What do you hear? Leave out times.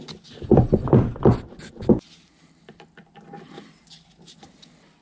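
Hammer tapping a taper pin into the shaft coupler of a Bridgeport 6F milling machine power feed. The taps come in quick runs.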